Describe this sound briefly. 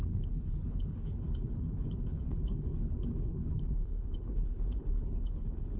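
Steady low road and engine rumble inside the cabin of a moving car, with a few faint scattered ticks.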